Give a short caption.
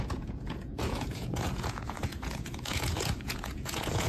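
Packaging crinkling and rustling by hand in several bursts.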